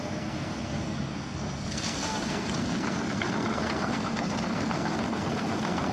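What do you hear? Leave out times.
Kobelco SK200-10 hydraulic excavator working: its diesel engine runs steadily under load, with the clanking of its steel crawler tracks and scattered knocks.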